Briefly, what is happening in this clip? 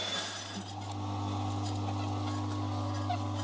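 Metal lathe running, a carbide tool turning down a small metal pin in repeated passes. A constant low hum runs under a high steady whine that comes and goes, alternating with a lower tone several times.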